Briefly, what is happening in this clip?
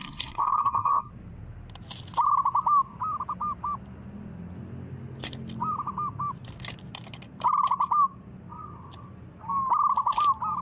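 Zebra dove (perkutut) cooing.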